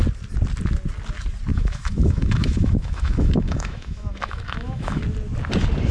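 Footsteps on a dirt and gravel path, heard as a string of short knocks, under a heavy low rumble of wind buffeting the microphone.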